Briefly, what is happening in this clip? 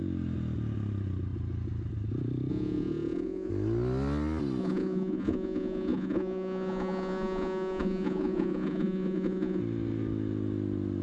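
Single-cylinder four-stroke engine of an MRF 160RC-Z pit bike under way, heard from the rider's seat.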